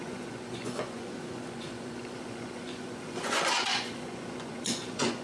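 Light clicks and clinks of metal parts handled on a workbench as a new bearing is fitted into a heated Husqvarna chainsaw crankcase half. A short rustle comes a little past halfway, over a faint steady hum.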